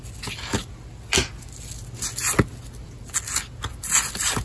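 Paper-stock baseball cards being flipped through by hand, each card sliding off the stack with a short soft rustle, and one sharp card click about a second in.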